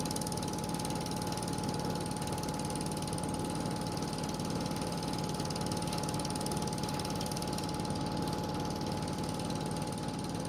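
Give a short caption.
Engine running steadily with a fast mechanical rattle and a steady high whine over a low hum, typical of the fire engine's pump engine feeding the hose line.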